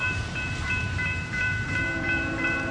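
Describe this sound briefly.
Florida East Coast Railway freight train passing: the diesel rumble of its rear locomotive and the rolling cars, fading slowly as it pulls away.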